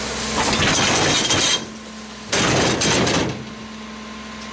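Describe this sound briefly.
CCC McNeilus rear-loader garbage truck's diesel engine running.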